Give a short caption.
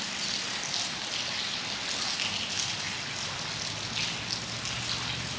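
River water running and trickling, an even rushing sound.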